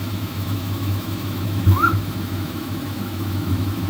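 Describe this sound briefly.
Flsun V400 delta 3D printer running a print: a steady mechanical hum from its motors and fans.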